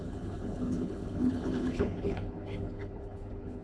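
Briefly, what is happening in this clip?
A steady low mechanical hum with light scraping and clicking of metal parts being handled.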